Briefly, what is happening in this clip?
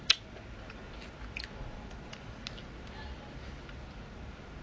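Chewing a Violet Crumble, a chocolate-coated honeycomb bar: irregular sharp crunches as the brittle honeycomb breaks between the teeth.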